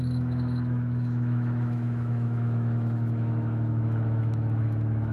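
A steady low engine drone, one unbroken hum with overtones, dipping slightly in pitch near the end.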